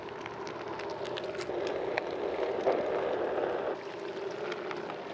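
Onewheel electric board rolling over concrete and asphalt: a steady rumble from its single wide tyre with scattered small ticks. The rumble gets louder about one and a half seconds in and drops back about three and a half seconds in.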